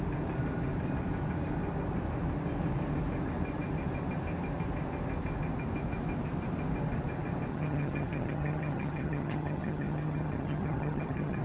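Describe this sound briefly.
Steady running noise of a vehicle.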